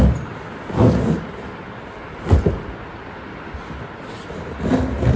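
Cardboard fan carton being handled and opened: a few dull knocks and rustles, the sharpest a short knock about two and a half seconds in, and a longer stretch of rustling near the end.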